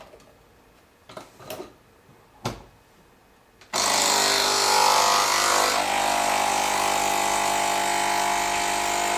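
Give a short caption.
A few clicks and knocks.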